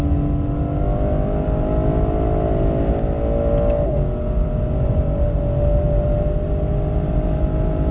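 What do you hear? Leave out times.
Lexus LC 500's 5.0-litre naturally aspirated V8 (2UR-GSE) at full throttle, heard from inside the cabin, with its pitch rising steadily as speed builds.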